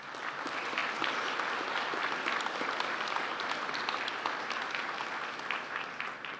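Audience applauding: many hands clapping together, building up within about a second and fading out near the end.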